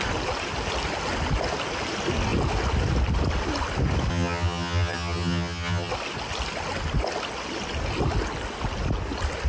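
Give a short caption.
Small lake waves lapping and gurgling against a pebbly shoreline, close to the water, in irregular soft splashes.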